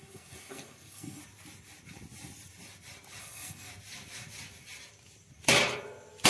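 Scraping and rubbing of the metal parts of a solar inverter being shifted and pushed into place. Near the end come two loud, sharp knocks about a second apart, each ringing briefly.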